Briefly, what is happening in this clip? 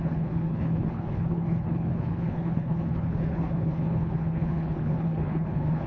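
Weichai WP6NG210E50 natural-gas six-cylinder engine of a Higer KLQ6935GC5 city bus, running while the bus drives.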